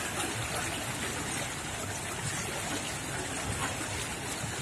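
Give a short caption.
Small stream swollen with spring snowmelt and rain, rushing and splashing steadily over stones.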